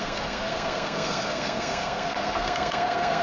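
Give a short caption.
Steady outdoor background hiss with a faint hum, broken by a few light clicks of chopsticks against a plate.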